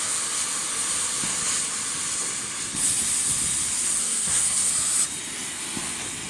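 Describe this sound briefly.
Gas cutting torch hissing steadily as its flame works on steel pipe.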